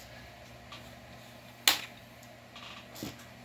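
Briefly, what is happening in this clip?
Plastic top cover of a new Echo CS-4910 chainsaw being unlatched and lifted off.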